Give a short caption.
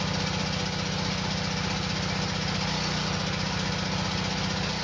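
Ridgid RD6800 generator's Yamaha single-cylinder engine running steadily just after its first start.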